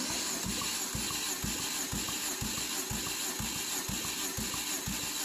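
Starter motor cranking a Ravon R2's B12D2 1.2-litre four-cylinder petrol engine for a cold compression test on cylinder one. It makes an even chugging of about four compression pulses a second, starting abruptly, under a steady whirring hiss.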